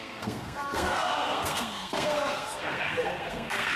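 Tennis ball struck by racquets in a rally, three sharp hits about a second or more apart.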